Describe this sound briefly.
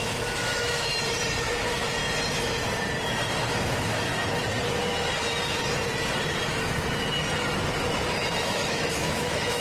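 Double-stack intermodal container cars rolling past: a steady rumble of steel wheels on rail, with a high, wavering wheel squeal over it.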